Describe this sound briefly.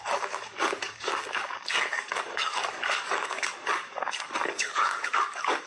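Close-up crunching and chewing of frozen layered crushed-ice blocks: a dense, unbroken run of sharp crackles and crunches.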